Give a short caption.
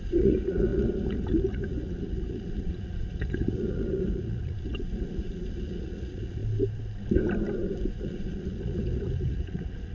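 Muffled underwater noise picked up by a camera submerged in open water.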